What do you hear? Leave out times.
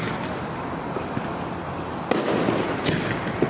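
Aerial firework shells bursting in a display.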